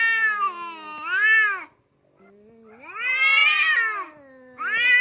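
A cat yowling at another cat in a face-off, the drawn-out warning cry of a cat squaring up to fight. Three long, wavering wails rise and fall in pitch, with short breaks between them.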